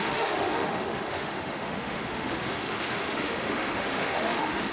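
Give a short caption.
Freight cars rolling past close by: a steady, loud rumble and clatter of steel wheels on the rails.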